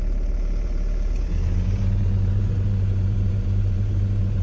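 Excavator diesel engine idling, heard from the operator's cab. About one and a half seconds in, a deeper steady hum comes in and the running gets louder.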